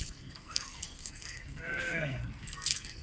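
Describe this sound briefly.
Dry sticks and twigs snapping and rustling as they are broken by hand and pushed into a small wood fire, in a run of sharp cracks.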